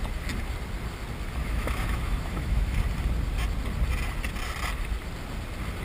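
Wind rumbling on the microphone over water lapping against an inflatable boat, with a few faint knocks.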